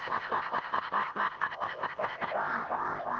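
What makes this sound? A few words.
laughter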